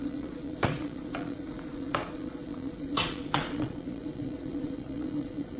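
Metal spoon stirring a thick milk, ice cream and flattened-rice mixture in a glass, clinking sharply against the glass about five times, over a steady low hum.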